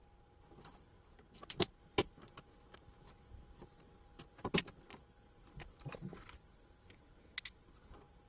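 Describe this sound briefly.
Scattered small clicks, snaps and rattles from hand work on wiring: a crimping tool and a plastic Molex-style connector housing being handled and fitted.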